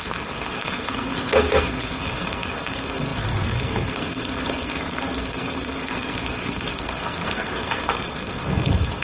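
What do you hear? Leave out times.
Skinless chicken longganisa sausages frying in oil in a nonstick pan, a steady sizzle as they are turned over with forks to brown their sides.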